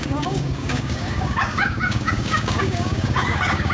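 Indistinct voices of people talking and exclaiming at a street stall, growing busier after the first second and a half, over a steady low hum of street traffic.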